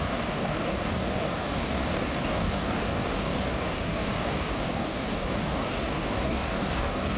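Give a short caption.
Floodwater pouring through Paldang Dam's open spillway gates and churning below them, a steady, loud roar of rushing water. The gates have been opened to lower the reservoir after heavy rain.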